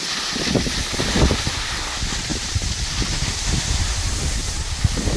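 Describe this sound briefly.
Wind buffeting a moving camera's microphone, with a steady hiss of skis sliding over packed snow.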